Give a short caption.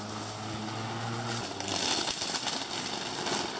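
Electric lawn mower running.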